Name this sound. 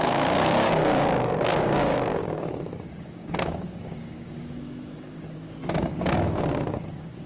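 motorcycle engine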